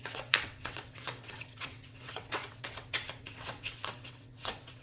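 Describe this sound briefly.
A tarot deck being shuffled by hand: a string of short, irregular card snaps and rustles. A faint steady hum runs underneath.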